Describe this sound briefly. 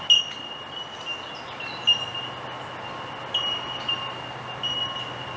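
Outdoor ambience: a high, steady chirping pulses throughout.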